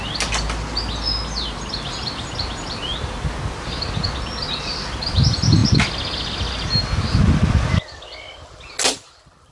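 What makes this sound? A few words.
air rifle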